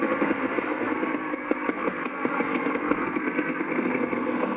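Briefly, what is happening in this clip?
Dirt bike engine running steadily while riding a gravel trail.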